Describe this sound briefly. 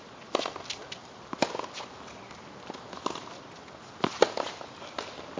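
Tennis rally.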